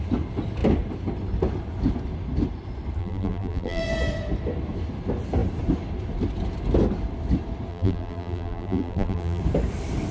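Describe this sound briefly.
Passenger coaches of a departing train rolling past, their wheels clacking steadily over rail joints.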